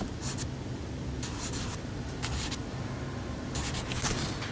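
Graphite pencil writing numbers on paper: a series of short scratching strokes, with a sharp tick of the pencil point near the end.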